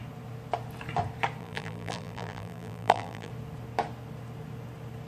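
Scattered light clicks and taps of a knife against a plastic container and a food chopper's plastic jar as chopped greens are scraped in, the sharpest about three seconds in, over a steady low hum.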